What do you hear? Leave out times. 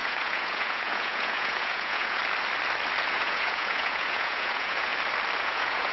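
A large audience applauding steadily, a dense crowd of clapping hands.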